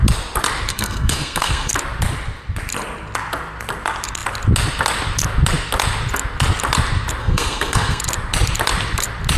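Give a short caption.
Table tennis rally.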